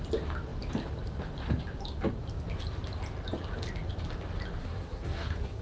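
Ultrasonic mist maker working in a jar of water, sputtering: small irregular drips and splashes as the water it throws up falls back, over a low hum.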